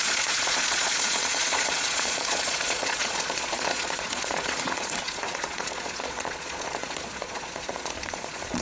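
Escovitch sauce of white vinegar, sliced carrot, onion, scallion and thyme sizzling in hot oil in a frying pan, with many small crackles; the sizzle fades gradually as the vinegar heats.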